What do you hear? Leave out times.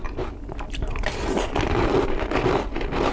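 Oreo O's cereal with milk being chewed.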